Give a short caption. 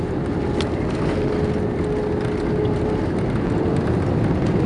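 Cabin noise of an Airbus A321 landing: a steady engine hum with a tone that glides slightly lower as thrust comes back.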